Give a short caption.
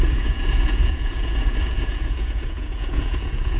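Snowboard edge scraping and chattering over hard, icy snow as the board side-slips slowly, barely holding an edge.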